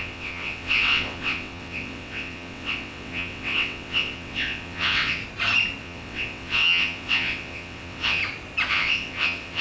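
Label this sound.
cockatiel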